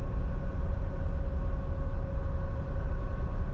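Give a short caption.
Semi truck driving along: a steady engine drone and road rumble, with a hum that creeps slightly up in pitch.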